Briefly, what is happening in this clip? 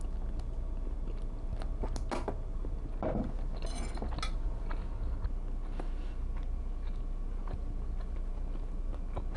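A fork clinks against a plate.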